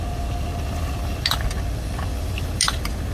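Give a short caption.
A handful of short, sharp clicks of small glass and ceramic dishes knocking against a cooking pot as ingredients are tipped in.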